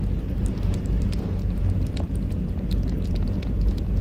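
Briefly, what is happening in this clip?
A cat lapping up soup from a plate: many small, irregular wet clicks of its tongue, over a low steady hum.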